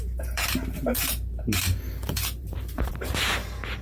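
A run of short clinks, scrapes and rubs of hard objects on the floor and drain flange, with one sharp click about three seconds in.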